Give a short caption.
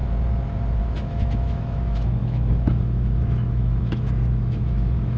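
Steady low mechanical hum of commercial kitchen equipment.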